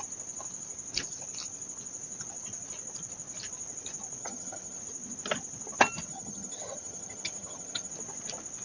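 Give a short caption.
Close-up eating sounds: chewing, wet mouth clicks and smacks as rice and fried fish are eaten by hand.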